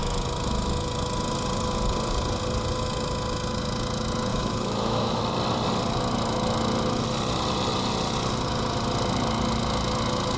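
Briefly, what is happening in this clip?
Small hovercraft's engine and air propeller running steadily at speed over snow.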